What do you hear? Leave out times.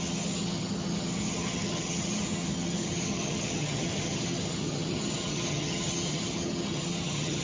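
Compressed-air gravity-feed paint spray gun hissing steadily as it sprays paint, over a steady low hum.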